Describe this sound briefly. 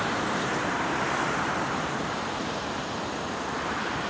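Airbus A320-214 twin CFM56-5B turbofan engines at takeoff thrust during the takeoff roll, lift-off and initial climb.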